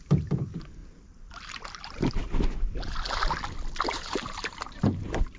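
A hooked snook thrashing and splashing at the surface beside a small boat, loudest for a couple of seconds in the middle, with a few dull thumps.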